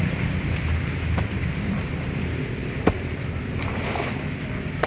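Steady outdoor hiss with a few sharp knocks, the two loudest about three and five seconds in, as a hand tool strikes the ground while digging a pit.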